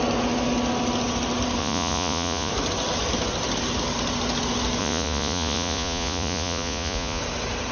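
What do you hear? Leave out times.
G scale model train running on a garden track, a steady mechanical running sound.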